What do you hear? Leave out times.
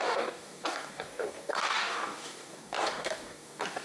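A dog working the Trixie Move2Win puzzle toy.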